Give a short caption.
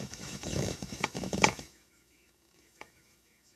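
Aluminium foil crinkling and crackling as it is pressed and shaped by hand.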